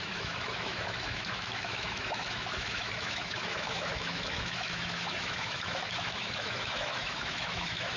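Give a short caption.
Backyard koi pond waterfall: water spilling steadily over rocks into the pond, a continuous trickling splash.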